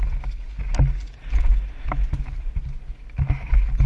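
Downhill mountain bike descending a rough forest trail, heard from a helmet-mounted camera: a steady wind rumble on the microphone with irregular clattering knocks and rattles from the bike over bumps and roots, the sharpest about a second and a half and two seconds in.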